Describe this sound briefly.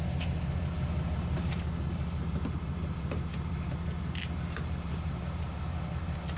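Truck engine idling steadily while a trailer is hitched to a pintle hook.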